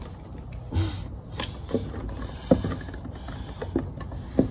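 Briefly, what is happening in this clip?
Insulated screwdriver tightening the terminal screws of a two-way light switch, with wires being pressed in.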